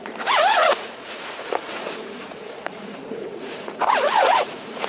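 A clothing zipper pulled twice, two quick strokes a few seconds apart, each with a buzz that wavers in pitch as the pull speeds up and slows.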